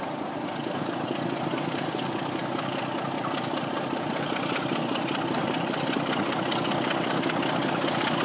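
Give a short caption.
Heritage diesel locomotive hauling a train, heard from a carriage window, its engine working hard and growing louder as the train picks up speed.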